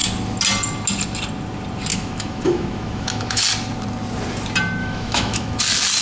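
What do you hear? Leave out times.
Starter mounting bolts being run in under a car. A ratchet clicks in short runs.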